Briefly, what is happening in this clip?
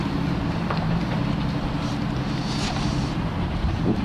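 Car engines idling close by in a steady drone.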